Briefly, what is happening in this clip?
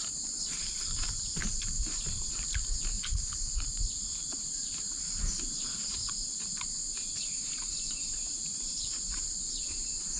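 Steady, high-pitched chorus of insects that never lets up.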